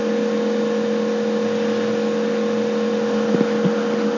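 Steady electrical hum with a light hiss, two low tones held without change, with a few faint ticks about three and a half seconds in.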